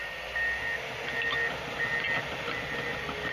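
Steady low machine hum in a dozer cab, with a high beeping tone that sounds several times at uneven intervals and a few faint clicks.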